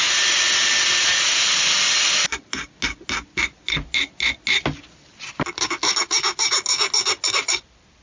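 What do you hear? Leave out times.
Angle grinder with a thin cut-off disc cutting through a small metal fitting clamped in a vise.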